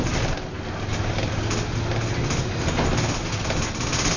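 Double-decker city bus running, a steady low engine drone under road noise, with a few light clicks and rattles.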